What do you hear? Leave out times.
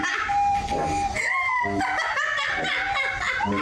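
A man's exaggerated, mocking voice, drawn-out notes sliding up and down in pitch, mixed with "ha, ha" laughs.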